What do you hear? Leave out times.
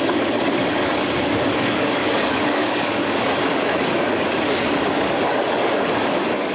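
Freight train passing close by.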